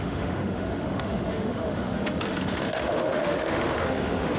Standort: Vor dem Berolina-Haus, Blick Richtung Weltzeituhr (Südost).
Kurzbeschreibung: Trams, Passanten, Verkehrsrauschen, in der Ferne S- und Regionalbahnen, Straßenmusiker.
Field Recording für die Publikation von Gerhard Paul, Ralph Schock (Hg.) (2013): Sound des Jahrhunderts. Geräusche, Töne, Stimmen - 1889 bis heute (Buch, DVD). Bonn: Bundeszentrale für politische Bildung. ISBN: 978-3-8389-7096-7
Berlin, Germany, 19 April 2012, 17:00